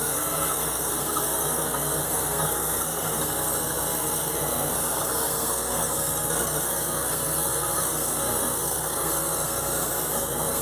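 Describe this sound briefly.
Crawler-mounted anchor drilling rig's engine running steadily, a constant machine drone with no breaks.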